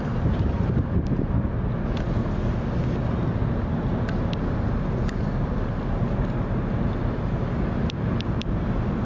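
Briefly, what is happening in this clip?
Steady low rumble of waterfront background noise, with faint short clicks scattered through it.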